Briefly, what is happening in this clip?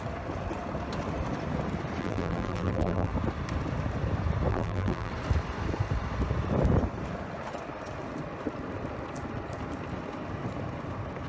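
Golf cart driving along a gravel road: a steady rumble of the cart and its tyres on gravel, with wind buffeting the microphone in gusts at times.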